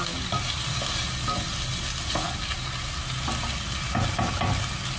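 Sliced okra sizzling as it stir-fries in a non-stick saucepan, stirred with a wooden spatula that scrapes and clicks against the pan. Three sharp knocks come about four seconds in.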